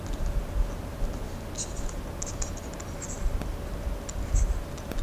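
Stylus scratching on a pen tablet as words are handwritten: short scratchy strokes in scattered bunches, with a few light clicks, over a steady low hum.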